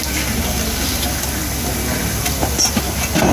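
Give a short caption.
Fafda strips of gram-flour dough deep-frying in a wide kadhai of hot oil, sizzling steadily over a low rumble.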